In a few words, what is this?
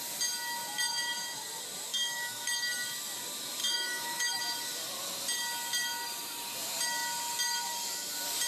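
train bell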